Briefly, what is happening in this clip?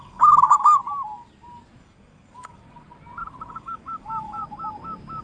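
Zebra dove (perkutut) singing.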